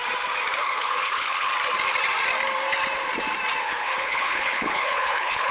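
Several FSR-E electric racing model boats running together on the water, with the motors' drone and hull spray mixed into a steady din. The pitch dips briefly a few times as boats throttle back.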